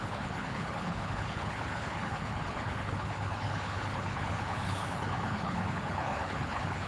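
Steady outdoor background rumble with a low hum, unchanging throughout, with a single sharp click at the very start.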